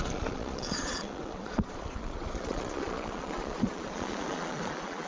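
Small sea waves lapping and washing among shoreline rocks, a steady watery wash with two brief knocks, about one and a half and three and a half seconds in.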